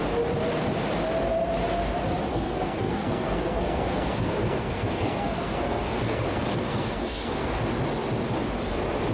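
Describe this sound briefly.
Sotetsu electric commuter train running close by on the station tracks.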